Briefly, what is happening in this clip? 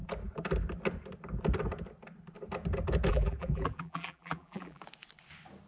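Metal clicks and rattles from a steel shelter door's handle and latch being worked, over a low rumble.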